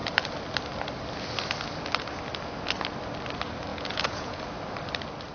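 Wood bonfire burning: a steady hiss with frequent sharp crackles and pops, fading out at the very end.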